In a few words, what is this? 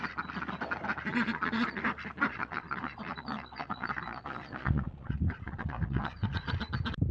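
duck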